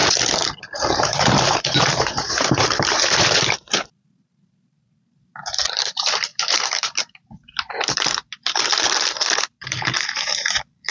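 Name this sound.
plastic packaging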